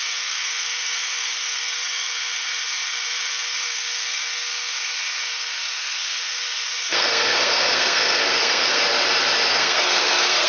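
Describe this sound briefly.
Electric grinder with a small abrasive wheel grinding the steel roller of a roller mill, truing a worn, pitted wheel: a steady grinding hiss with a thin high whine.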